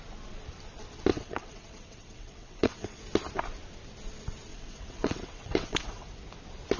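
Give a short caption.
Two land tortoises knocking their shells together.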